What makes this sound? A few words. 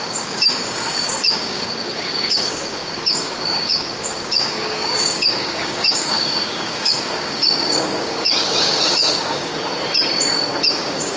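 bird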